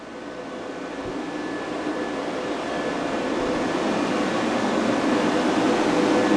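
Steady whirring machine noise with a faint hum in it, fading in and growing louder throughout.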